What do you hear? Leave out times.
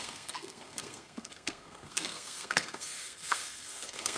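Hands pressing and rubbing a vinyl design plank down onto a self-adhesive underlay mat: soft swishes with scattered light clicks and knocks as the plank is set down and handled.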